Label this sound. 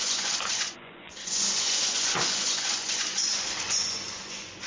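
pouring sugar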